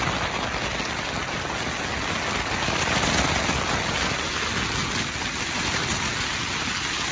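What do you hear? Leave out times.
A 2020 Corvette C8 driving along a road.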